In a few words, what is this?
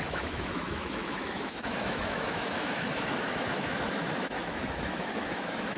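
creek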